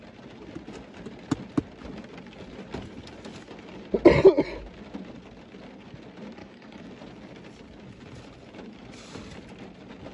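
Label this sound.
person eating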